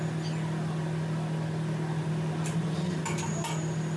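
A steady low hum, with three or four sharp metallic clinks with a brief ring about three seconds in, as a loaded barbell is lifted off a bench-press rack.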